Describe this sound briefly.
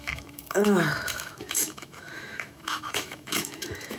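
A small cardboard lipstick box being opened and handled, making a scatter of light clicks and scrapes.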